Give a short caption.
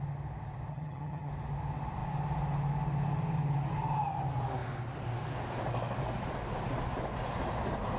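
EMD WDP-4B diesel locomotive passing at high speed, about 130 km/h.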